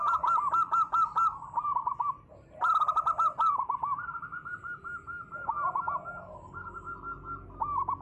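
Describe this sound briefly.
Several zebra doves (perkutut) cooing at once, their overlapping rapid, rattling coo phrases coming one after another.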